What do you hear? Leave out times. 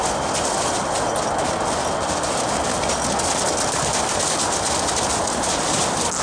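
Welsh ponies' hooves clip-clopping as they move about, a continuous patter of many quick hoof strikes that grows busier at times.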